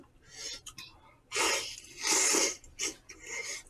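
Slurping jjamppong noodles: two loud slurps, about one and a half seconds in and again just after two seconds, with softer slurps around them.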